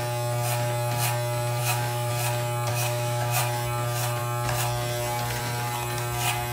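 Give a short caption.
Corded Wahl electric hair clippers, fitted with a number one guard, running with a steady buzz as they are run over the side of the head, with faint irregular ticks over the buzz.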